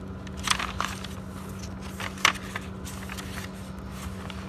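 Tea-dyed paper pages of a handmade journal being turned by hand: short crisp rustles of paper, the two sharpest about a second apart, near the start and about halfway through.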